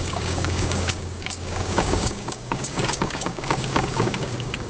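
Wooden bee vacuum box being bumped and knocked to shake a cluster of honey bees down onto the hive frames: a run of short, irregular knocks and taps. A low steady hum runs under the first two seconds and then stops.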